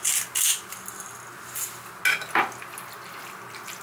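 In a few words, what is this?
pepper grinder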